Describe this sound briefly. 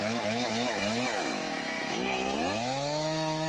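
Two-stroke chainsaw at full throttle ripping a log lengthwise into planks.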